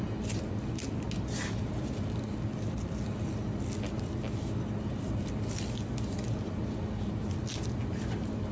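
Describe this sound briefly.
Knife scraping and cutting along a yellowtail snapper on a plastic cutting board, in short, irregular strokes.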